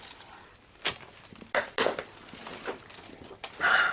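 A man drinking from a plastic sports-cap bottle: gulps and swallows with a few sharp clicks, the loudest two close together about two seconds in.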